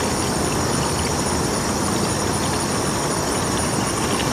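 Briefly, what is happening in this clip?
Liquid mead must, honey water with herbs, pouring steadily from a stainless stockpot through a funnel into a glass carboy: an even trickling and splashing with no breaks. A steady high-pitched whine runs behind it.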